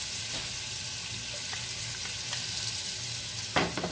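Chopped garlic sizzling steadily in hot cooking oil in a pot, with a few sharp knocks near the end as a wooden spatula strikes the pot.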